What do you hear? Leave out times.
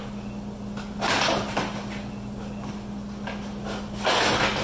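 Metal knocks and clanks as a steel sawmill bandsaw blade is handled and loaded into a sharpening jig: four separate knocks.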